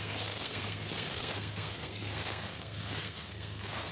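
Soft, irregular rustling of objects being handled and shifted on a fabric surface, with a faint click near the end and a low steady hum underneath.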